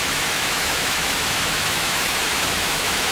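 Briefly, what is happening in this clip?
Steady hiss of heavy rain in a thunderstorm.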